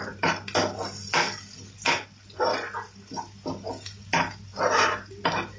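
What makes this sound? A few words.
stirring in pan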